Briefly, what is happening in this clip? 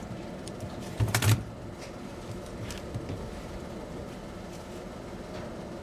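HIOKI plastic clamp-on meter being handled and set down on a wooden board: a few light clicks.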